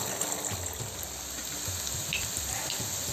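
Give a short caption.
Kandarappam batter dropped into hot oil.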